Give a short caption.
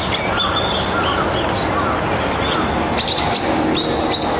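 Small songbirds chirping.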